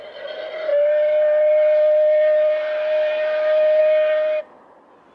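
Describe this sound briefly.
Whistle of Battle of Britain class light Pacific steam locomotive No. 34067 Tangmere.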